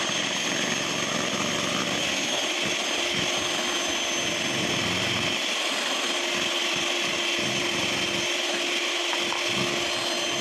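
Handheld electric mixer running with a steady motor whine, its twin beaters whisking eggs and sugar in a stainless steel bowl.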